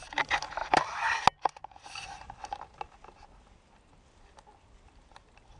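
Rustling and knocks for about a second and a half, then a faint steady rush of the sea's undertow below the cliffs, with scattered light ticks.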